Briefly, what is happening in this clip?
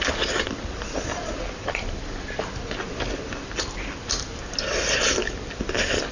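Close-miked chewing and biting of curried meat and puri eaten by hand, with irregular sharp mouth clicks and smacks.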